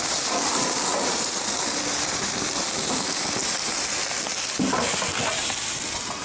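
Steak and vegetables sizzling steadily on the hot plate of a Broil King Porta Chef portable gas grill, with two knocks near the end as the lid is brought down.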